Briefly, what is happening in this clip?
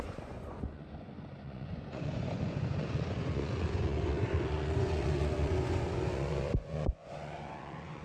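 An engine running at speed with a steady drone.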